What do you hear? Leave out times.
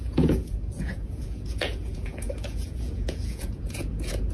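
A few short clicks and knocks of small plastic paint pots and a dotting tool being handled and set down on a cutting mat, over a low steady hum.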